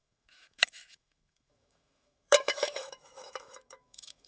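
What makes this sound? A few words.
cookware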